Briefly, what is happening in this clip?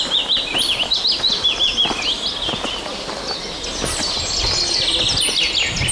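Songbirds singing: repeated phrases of quick high chirps, some running down in pitch, with low gusts of wind on the microphone.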